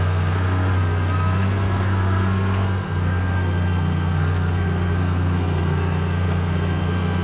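New Holland tractor engine running steadily under load while pulling a conventional plough through the soil, with a brief dip about two and a half seconds in.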